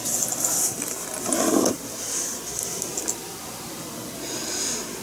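Small plastic parts of a scale model-car engine being handled on a work desk: light rustling and scattered clicks, with one sharper click about two seconds in.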